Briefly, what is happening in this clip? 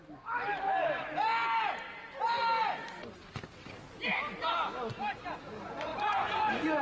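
Footballers shouting on the pitch.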